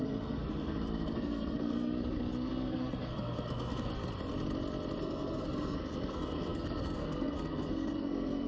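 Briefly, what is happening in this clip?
KTM 300 two-stroke enduro dirt bike engine under way on a dirt road, its note climbing in pitch and breaking off sharply a few times as the rider shifts up through the gears and gathers speed.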